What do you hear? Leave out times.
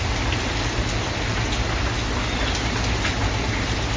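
Steady rain falling, an even hiss with scattered sharper drop ticks and a low steady rumble underneath.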